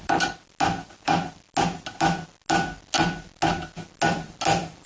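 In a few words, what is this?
clicks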